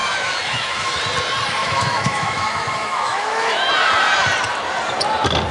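A basketball dribbled on a hardwood court, with repeated thuds and sneakers squeaking, over a steady arena crowd murmur.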